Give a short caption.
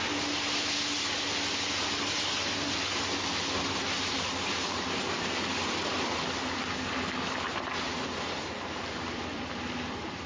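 Steady rush of wind and tyre noise from an SUV driving on a snowy, icy road, heard from outside the vehicle's side window, with a faint low engine hum underneath.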